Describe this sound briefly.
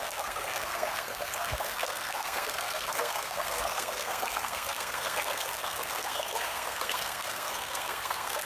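Small woodland brook bubbling, a steady rush of running water.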